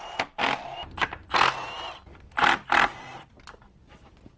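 Milwaukee cordless ratchet spinning out intake manifold bolts in about five short bursts, one with a rising motor whine, over the first three and a half seconds.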